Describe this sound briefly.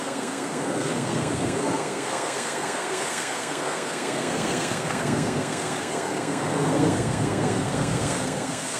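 Waves washing and splashing over jetty rocks, surging unevenly, with wind buffeting the microphone.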